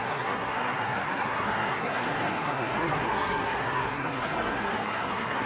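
Utility truck's engine running steadily at a constant pitch, giving a loud, even mechanical noise with a low hum.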